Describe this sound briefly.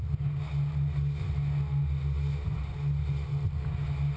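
Rigid inflatable boat running fast over the sea: a loud, steady, low rumble of engine, hull and wind, muffled by a sealed waterproof camera housing.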